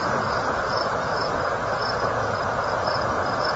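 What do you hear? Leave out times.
Insect chirping steadily.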